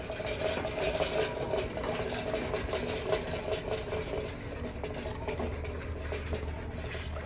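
Soapy water being churned and splashed by hand in a galvanized metal bucket to whip up car-shampoo foam, a busy run of sloshing and slapping, over a steady mechanical hum.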